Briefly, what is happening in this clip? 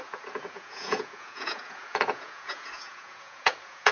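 Irregular handling sounds from work on the boat's seat mechanism: scattered knocks, clicks and rubbing.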